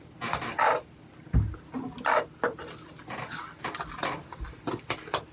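Mealtime handling noises: a plastic dip cup and lid being handled and food eaten by hand, heard as a scatter of short rustles and clicks, two of them loud, about a second and about two seconds in.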